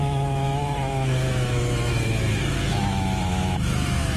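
Small two-stroke engine of a cheap mini dirt bike running while ridden, a high buzz whose pitch eases down, picks up briefly about two and a half seconds in, and drops again about a second later.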